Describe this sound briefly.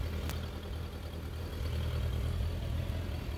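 Suzuki Bandit 1250F's inline-four engine idling steadily.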